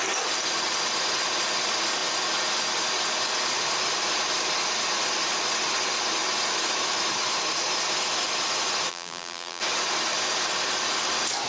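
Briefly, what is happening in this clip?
Colchester Triumph 2000 lathe running at speed with a high-pitched whine.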